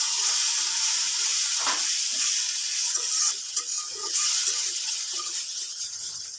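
Spice paste sizzling loudly in a wok just after a splash of water has been added, while a spatula stirs and scrapes it round the pan to cook the masala down. The sizzle slowly dies away over the seconds.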